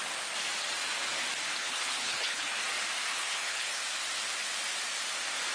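Heavy rain pouring onto a flooded street: a steady, even hiss.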